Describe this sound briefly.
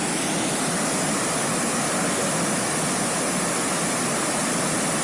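River water pouring over a concrete weir and churning white below it.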